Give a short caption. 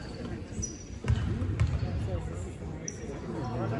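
Basketball being dribbled on a hardwood gym floor during a game, the bounces and indistinct player and spectator voices echoing in the gym.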